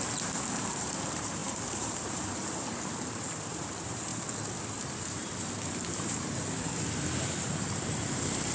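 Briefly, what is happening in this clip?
Outdoor street ambience.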